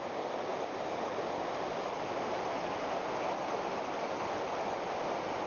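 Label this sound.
river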